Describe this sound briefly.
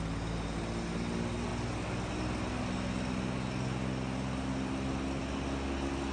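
A powerful fan or wind machine runs steadily, blowing hard on an open umbrella.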